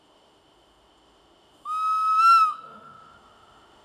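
Matterhorn Gotthard Bahn narrow-gauge train sounding its warning whistle once: a single high, steady tone just under a second long that rises slightly before it cuts off, followed by a fainter trailing echo.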